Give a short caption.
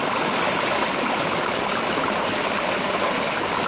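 Mountain river flowing: a steady, even rushing of water.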